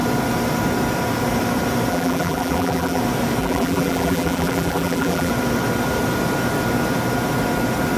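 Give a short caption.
Liebherr EC300 CNC gear hobbing machine running, a steady machine hum with several whining tones.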